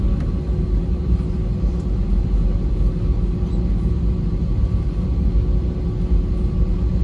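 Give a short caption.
Cabin noise of an Airbus A320neo taxiing: a steady low rumble with an even engine hum from its Pratt & Whitney PW1100G geared turbofans at taxi power.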